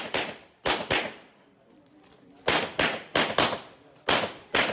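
Handgun firing ten shots in five quick pairs (double taps), each pair a fraction of a second apart, with short pauses between the pairs.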